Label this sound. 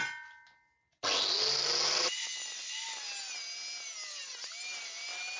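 angle grinder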